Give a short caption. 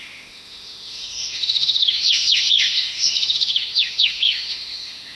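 Songbird singing.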